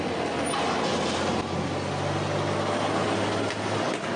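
Plastic interior trim panel being pulled off a car's lift gate, its clips clicking and the plastic rustling as it works loose. A steady low hum runs underneath.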